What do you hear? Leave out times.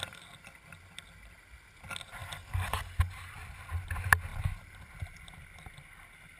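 Waterproof camera knocked and handled at the edge of a rushing creek, with the water running behind.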